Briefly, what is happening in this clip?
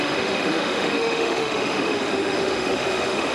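Steady din of an underground metro platform beside a stopped AS-02 train with its doors open.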